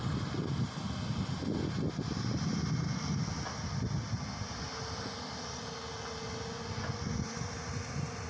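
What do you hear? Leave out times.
Hydraulic excavator's diesel engine running under working load, heard up close, a dense rumble that rises and falls as the arm moves.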